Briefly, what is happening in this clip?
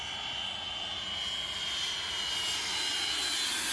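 Jet airliner on landing approach passing low overhead.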